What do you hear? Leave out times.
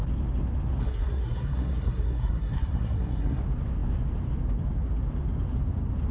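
Volkswagen Kombi van driving on the road: a steady, heavy rumble of engine and road noise.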